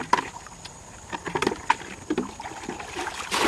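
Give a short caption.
Water being bailed out of a muddy stream with a plastic bucket.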